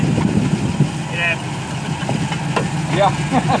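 A Jeep's engine idling steadily while the vehicle sits in the mud.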